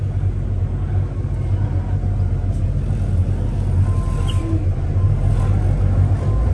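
Engine of a self-propelled crop sprayer running steadily under load as it drives across a hillside, a low, even hum heard from inside the cab.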